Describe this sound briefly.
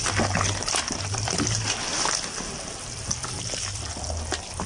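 Hands squeezing and mixing sticky bread dough in a plastic tub: irregular wet squelches and slaps as flour is worked into a batter of sugar, butter, eggs and water.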